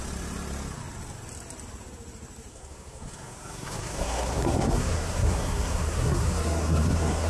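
A two-wheeler's engine running as it rides along, with a steady low rumble. About halfway through it grows louder, with several sharp knocks and jolts as it goes over rough, rutted dirt.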